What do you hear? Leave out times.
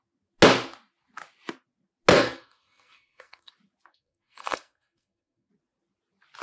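HO Soccer Legend II goalkeeper gloves with latex-foam palms being clapped together.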